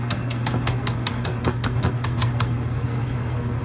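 Stencil brush pouncing paint through a stencil onto a painted board: a quick even run of light taps, about seven a second, that stops about two-thirds of the way through, over a steady low hum.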